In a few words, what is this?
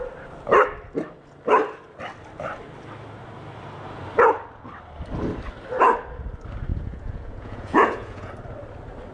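dog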